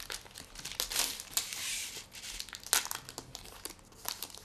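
Wrappers of Panini Mosaic basketball card packs being torn open and crinkled by hand: irregular sharp crackles, with a longer stretch of dense rustling between about one and two seconds in.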